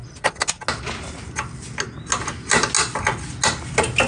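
Steel open-end 10 mm wrench clicking and tapping against a brake line flare nut in a run of quick, irregular clicks as the sticky fitting is worked loose, with a few sharper clicks about two-thirds of the way through.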